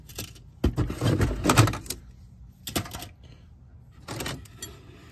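Loose sections of old metal toy train track clattering and scraping as they are lifted and handled: a longer burst of clinking about a second in, then two shorter ones.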